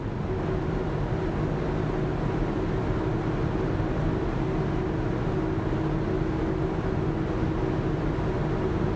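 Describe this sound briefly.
Stena Superfast VIII ferry under way, heard from the open deck: a steady machinery hum from the ship with water rushing along the hull and wind buffeting the microphone.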